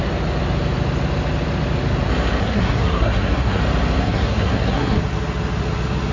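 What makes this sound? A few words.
diesel engine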